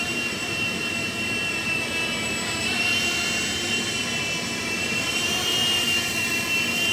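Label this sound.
toy helicopter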